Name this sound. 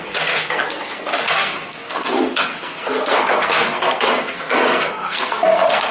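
coil former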